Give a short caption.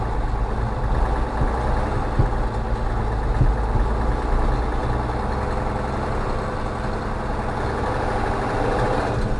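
Praga V3S truck's air-cooled 7.4-litre inline-six diesel running as the truck drives, a steady, loud clatter.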